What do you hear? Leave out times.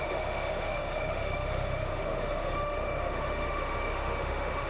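Police helicopter running at take-off power as it lifts off and climbs away overhead: a steady, loud mix of turbine whine and rotor noise.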